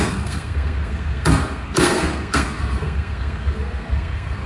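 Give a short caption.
Knife chopping through pieces of fried chicken onto a cutting board.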